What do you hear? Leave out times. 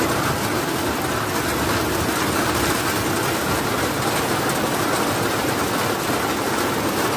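Steady rain falling on crops, grass and trees: a loud, even hiss without a break.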